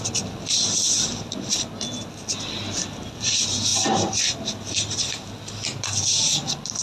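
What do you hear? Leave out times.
Hand rubbing a ready-to-use wax strip pressed onto the skin of the armpit: faint scratchy rubbing strokes in irregular spurts, with a few light clicks.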